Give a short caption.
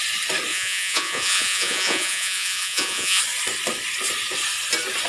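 Chicken pieces sizzling in hot oil with garlic, onion and ginger in a stainless steel pot while being stirred, the first searing stage of chicken tinola.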